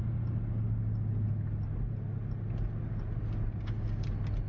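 A car engine idling steadily close by, a deep even hum that holds the same pitch throughout. A few short sharp clicks come over it in the last couple of seconds.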